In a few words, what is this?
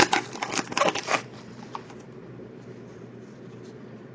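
card pack wrapper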